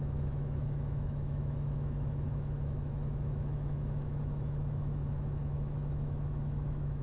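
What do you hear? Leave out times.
Road-train prime mover's diesel engine running steadily on the move, a deep even drone with road noise, heard from inside the cab.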